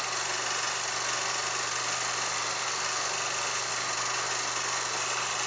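Steady hiss with a constant low hum, the background noise of an old film soundtrack played back.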